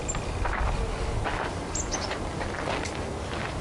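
A few scattered footsteps and light knocks on a hard outdoor surface, with a short high chirp about two seconds in.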